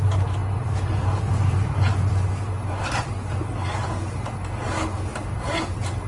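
Paper towel rustling and rubbing as it is handled, with a few soft brief scuffs, over a steady low hum.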